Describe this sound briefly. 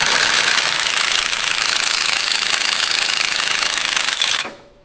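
Milwaukee cordless impact wrench hammering on an engine's crankshaft pulley bolt to break it loose, in two runs.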